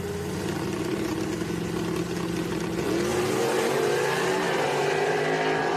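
Two drag-racing pickup trucks running steadily at the start line, then launching about three seconds in and accelerating hard away. The engine pitch climbs and drops back at each gear change.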